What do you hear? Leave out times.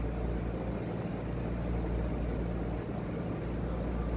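Steady low mechanical hum with a deep rumble underneath.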